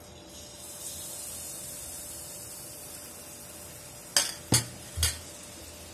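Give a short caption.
Rava appam batter frying in hot oil in a kadai.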